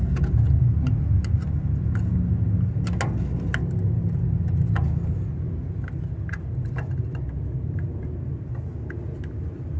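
Irregular small clicks and taps from wires, crimp connectors and copper tubing being handled around an air-conditioner compressor, over a steady low rumble.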